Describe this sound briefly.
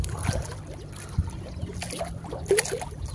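Small waves lapping and splashing against a concrete lake bank, with scattered little splashes over a low steady rumble.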